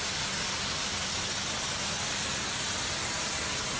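Steady hiss of a hose jet spraying water, with a low steady hum underneath.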